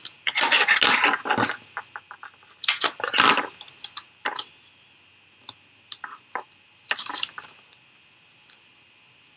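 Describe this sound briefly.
Paper and plastic crinkling and crackling as small craft supplies are handled.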